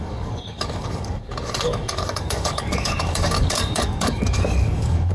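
Small irregular clicks and taps of fingers threading a small nut and plastic washer onto a generator's key switch, on its plastic control panel.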